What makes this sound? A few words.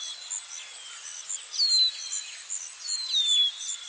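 insects and birds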